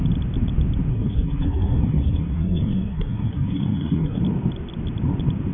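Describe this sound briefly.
Low, uneven rumbling that swells and fades without a steady rhythm, picked up by the microphone of a camera riding on a high-altitude balloon payload.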